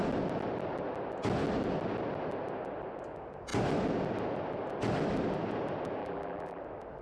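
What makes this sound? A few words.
rifle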